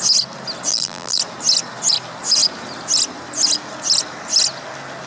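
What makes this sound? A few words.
sparrow, dove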